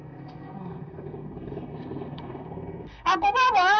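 A low, steady background rumble, growing slightly louder, fills a pause of about three seconds. Then a woman's loud speech starts again.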